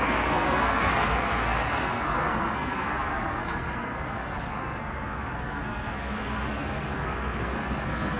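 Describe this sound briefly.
Ducks calling: a hen duck and her ducklings.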